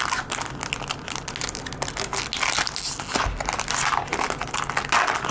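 The foil wrapper of a Pokémon trading card booster pack is torn open and crumpled by hand. It crinkles and tears in quick, irregular crackles, loudest about two and a half seconds in and again near the end.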